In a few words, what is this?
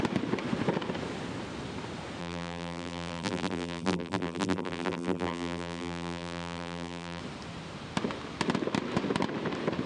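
fireworks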